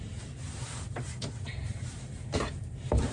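Cotton fabric being folded and handled by hand on a cutting mat, with faint soft rustles and light taps, then a single sharp thump on the table about two and a half seconds in as the board-wrapped fabric is picked up.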